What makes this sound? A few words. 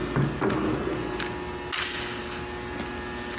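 knocks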